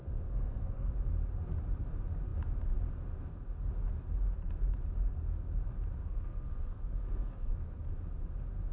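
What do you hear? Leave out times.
Car driving on the road.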